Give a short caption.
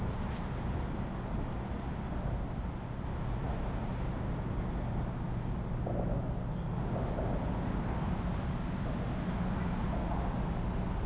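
Steady city road traffic under an elevated highway: a continuous low rumble of cars and buses with no sharp events.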